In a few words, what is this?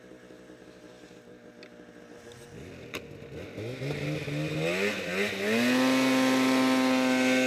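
snowmobile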